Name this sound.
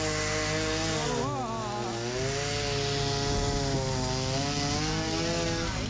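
chainsaw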